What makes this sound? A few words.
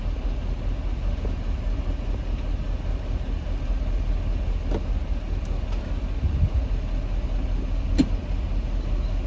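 rumble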